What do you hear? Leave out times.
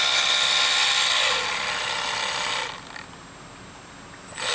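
Electric outboard motor of an RC model speedboat whining.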